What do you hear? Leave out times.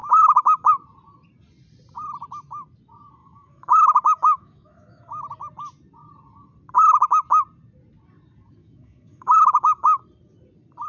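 Zebra dove (perkutut) cooing over and over.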